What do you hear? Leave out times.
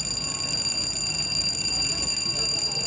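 Lock-gate warning alarm: an electric alarm ringing steadily without a break, sounding while the lock gate and its walkway swing.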